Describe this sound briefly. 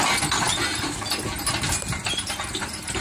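A team of six draft horses walking past with a steel-wheeled disc harrow in tow: hooves clopping on a dirt track, harness chains jingling and the implement clattering.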